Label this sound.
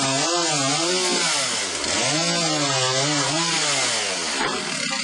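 chainsaw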